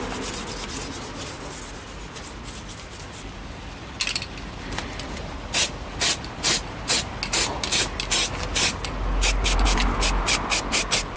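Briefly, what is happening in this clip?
Sandpaper rubbed by hand over a painted metal blade, a steady scratchy back-and-forth.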